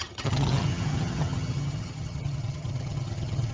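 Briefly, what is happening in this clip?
Motorcycle engine starting: a few quick clicks.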